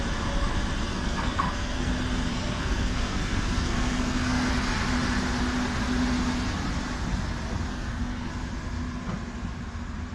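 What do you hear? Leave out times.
Madrid Metro Line 5 train running through the station and pulling away. Rolling wheel and motor noise.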